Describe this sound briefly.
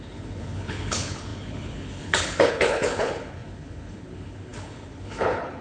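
Cordless drill driving screws into particleboard furniture panels.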